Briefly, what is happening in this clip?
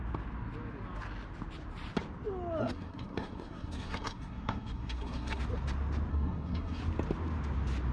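Tennis rally: a ball struck by rackets and bouncing on the court, heard as sharp pops.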